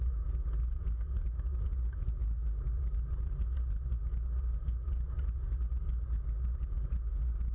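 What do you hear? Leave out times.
Steady, heavy wind rumble on the microphone of a camera mounted on a racing bicycle moving at race speed.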